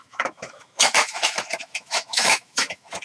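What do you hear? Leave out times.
Foil-wrapped trading-card packs and their cardboard box crinkling and rustling as the packs are pulled out by hand and set down.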